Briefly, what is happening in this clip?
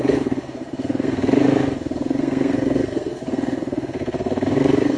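Yamaha XT225 dirt bike's single-cylinder four-stroke engine pulling up a rough hillside trail.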